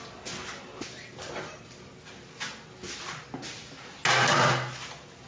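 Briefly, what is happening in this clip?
Kitchen handling noises: scattered knocks and taps of containers and cookware being picked up and set down.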